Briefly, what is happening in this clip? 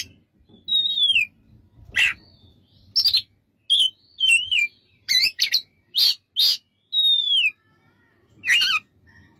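Oriental magpie-robin singing: short bursts of clear whistled notes that slide up and down, mixed with harsh scratchy notes, separated by brief pauses.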